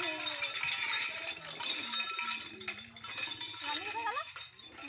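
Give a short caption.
Domestic pigeons cooing: a series of short low calls, each rising and falling in pitch, over a steady high hiss.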